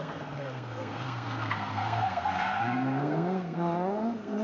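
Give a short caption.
Competition car engines at full throttle up a hillclimb, revving up through the gears with repeated rising pitch and sharp drops at each shift. Several cars go by in turn, with brief lulls between passes.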